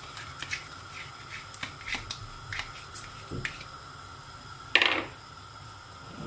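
Light clicks and taps as the last grains of washed rice are knocked from a plastic bowl into a pot of boiling water, over a faint steady hum. About five seconds in there is one short, louder clatter.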